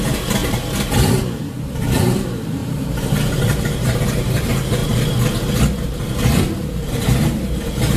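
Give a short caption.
Modified Chevrolet Opala's engine idling loudly through its exhaust, with the throttle blipped several times so the revs rise and fall.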